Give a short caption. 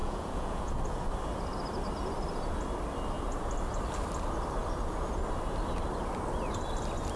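Outdoor background noise: a steady low rumble with scattered short, high bird-like chirps.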